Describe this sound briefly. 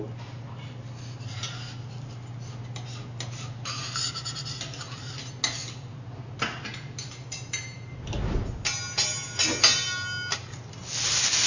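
Bean sprouts sizzling on a hot teppanyaki steel griddle.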